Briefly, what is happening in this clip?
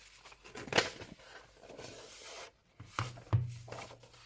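Pages of a K-pop album photobook being turned and handled.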